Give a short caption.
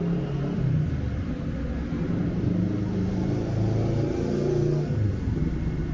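Road traffic passing on a city street: a steady rumble of tyres and engines.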